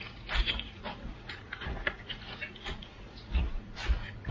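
A person biting and chewing meat off a fried lamb chop bone: irregular small clicks and smacks of eating, with a few soft low bumps, the loudest a little past halfway.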